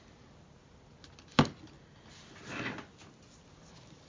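A single sharp click about one and a half seconds in, like a hard plastic object knocking or being set down on a tabletop. About a second later comes a short, soft rustling swish.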